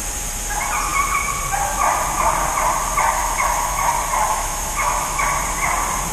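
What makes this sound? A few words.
hounds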